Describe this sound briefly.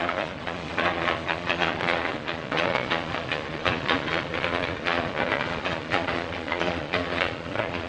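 Doosan crawler excavators chipping felled oil palm trunks: a dense, irregular crunching and clattering as the buckets chop the fibrous trunks, with the excavators' diesel engines running.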